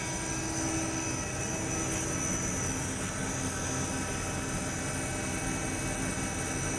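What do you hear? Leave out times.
MC2036B automatic wood lathe running steadily while turning a wooden handle. Its motors and spindle give several steady whining tones over an even hiss.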